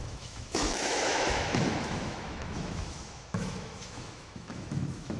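Squash rally: the ball cracking off racquets and the court walls, a few sharp hits one to three seconds apart, each ringing on in the enclosed court.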